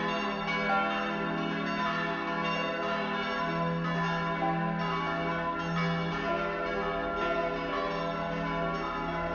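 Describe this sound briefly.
Bells ringing in a continuous peal, many pitched strikes repeating and overlapping.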